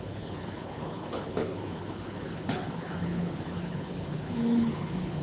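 Nestling songbirds chirping to beg for food as they are hand-fed: a quick run of short, high chirps, several a second.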